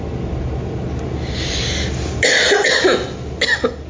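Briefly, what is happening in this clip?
A woman coughing: a breath in.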